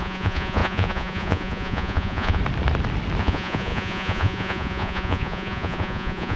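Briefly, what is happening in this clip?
Rain pattering on an umbrella overhead: a dense, steady patter of drops hitting the canopy.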